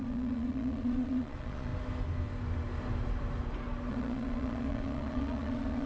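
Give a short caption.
BMW E30 325i's 2.5-litre straight-six running hard under load, heard from inside the cabin.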